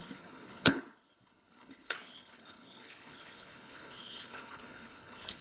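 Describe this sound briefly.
Small metal clicks and knocks as the steel parts of a Victorinox Rescue Tool are handled and worked loose: the glass-breaker insert and the windscreen-saw blade.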